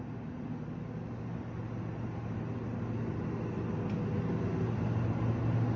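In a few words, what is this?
milling machine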